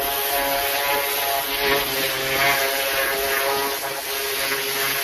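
Pressure washer blasting block paving: the water jet hisses against the bricks over the steady drone of the machine's engine and pump.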